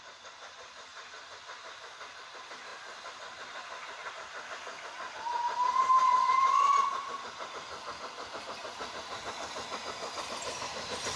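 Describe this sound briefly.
Flying Scotsman, an LNER A3 Pacific steam locomotive, approaching and passing close by with its train.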